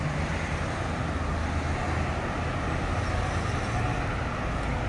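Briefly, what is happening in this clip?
City street traffic.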